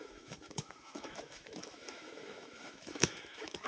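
Footsteps through forest undergrowth: leaves and plants rustling against the legs, with a few sharp snaps of dry twigs underfoot.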